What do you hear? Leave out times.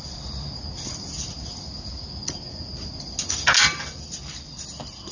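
Soft puffs, small lip clicks and smacks of a man drawing on a freshly lit corncob pipe.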